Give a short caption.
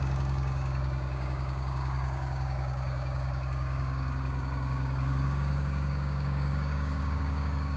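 Detroit Diesel 6-71 two-stroke inline six in an old Kenworth truck, idling loud through an exhaust with a missing connection.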